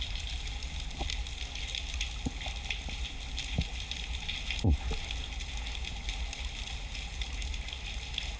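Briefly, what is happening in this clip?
Underwater ambient crackle, a steady fine fizzing of many tiny clicks typical of snapping shrimp on a rocky reef, heard through an underwater camera. A few dull low knocks stand out.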